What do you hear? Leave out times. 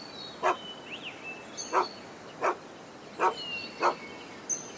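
Dog barking.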